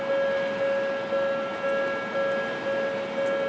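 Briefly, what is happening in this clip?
Japanese level-crossing warning bell ringing over and over in an even repeating ding.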